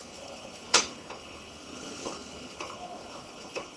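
Sharp metallic click about a second in, then a few faint clicks and taps, as a Honda B18 connecting-rod cap is worked loose and lifted off its studs by hand.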